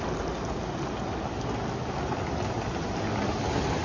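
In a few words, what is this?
traffic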